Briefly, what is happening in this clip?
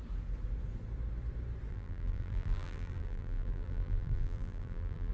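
Car pulling away and accelerating, heard inside the cabin.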